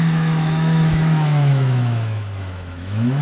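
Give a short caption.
Perodua Myvi engine revved and held at high revs with the bonnet open while its throttle body is being cleaned.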